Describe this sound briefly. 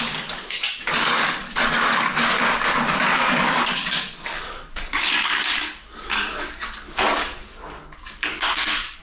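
Metal tools scraping and clinking against hard surfaces in a run of irregular strokes.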